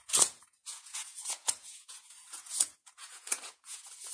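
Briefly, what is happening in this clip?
Hands handling a thin cardboard paper sleeve: irregular rustling, sliding and small scrapes and taps of paper.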